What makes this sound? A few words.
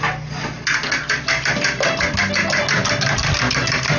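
egg beating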